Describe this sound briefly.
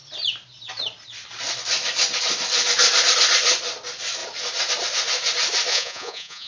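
Guinea pigs chewing fresh grass: a rapid run of small crunches, over many short, high chirps that fall in pitch.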